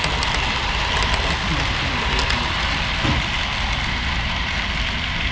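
HO scale model train running along the track: a steady rolling hiss with a few sharp clicks in the first half.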